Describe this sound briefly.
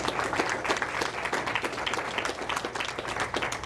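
A small audience applauding.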